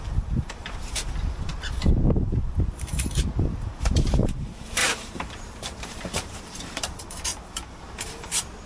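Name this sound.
hand tool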